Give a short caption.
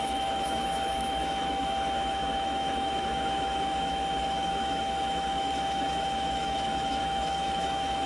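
Mini lathe running while a spring-mounted parting blade cuts off a 1-1/4 inch 1018 steel rod: a steady whine with two constant tones over the even hiss of the cut, with no chatter.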